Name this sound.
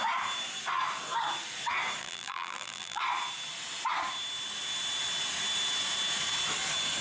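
dog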